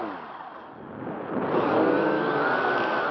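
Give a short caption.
Syma X8C quadcopter's motors and propellers whining steadily, heard through the onboard camera.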